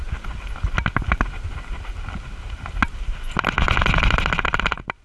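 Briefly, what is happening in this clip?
Dog-mounted action camera knocking and rattling in its harness as the small dog moves about.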